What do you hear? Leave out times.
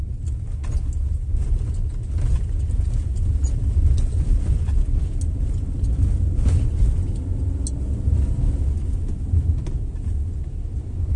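Car driving on a wet road, heard from inside the cabin: a steady low rumble of engine and tyres, with a few faint clicks.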